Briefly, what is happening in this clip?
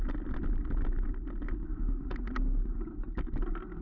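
Mountain bike ridden fast over a dirt forest track: a steady loud rumble of wind on the microphone and tyres on the ground, with frequent clicks and rattles from the bike over bumps.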